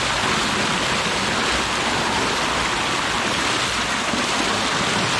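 Small waterfall pouring into a rocky plunge pool: a steady rush and splash of falling water.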